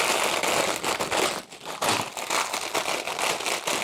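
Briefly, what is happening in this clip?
Clear plastic bags of Lego bricks crinkling as gloved hands handle them.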